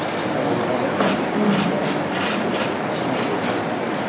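Low murmur of voices over steady room noise in a hall, with a few soft rustles.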